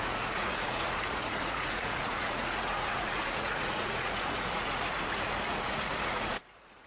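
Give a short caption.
Heavy rain falling in a steady downpour, a dense even hiss of drops.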